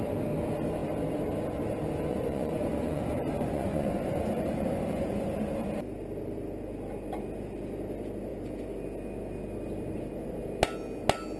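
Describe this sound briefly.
A forge fire burning with a steady rush.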